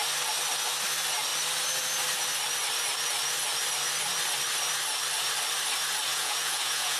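Electric angle grinder fitted with a foam polishing pad, running at a steady speed while buffing a wooden knife handle. It makes an even whirring hiss with a high whine that wavers slightly.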